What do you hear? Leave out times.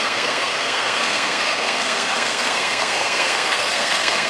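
Freight train's double-stack container cars and flatcars rolling past: a steady rush of steel wheels on rail.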